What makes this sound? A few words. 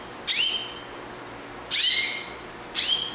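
canary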